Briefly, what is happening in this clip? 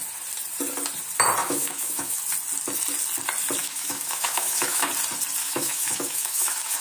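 Potatoes and eggplant chunks frying in hot oil in a steel kadhai, a steady sizzle, while a metal spatula scrapes and clinks against the pan as it stirs.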